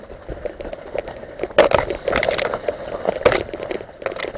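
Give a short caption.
Tall grass and reed stalks rustling and brushing as people push through them on foot.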